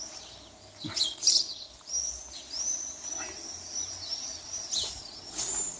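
Small birds chirping, with thin, high whistled notes held for a second or more at a time and a couple of louder short calls about half a second in, over a low background rumble.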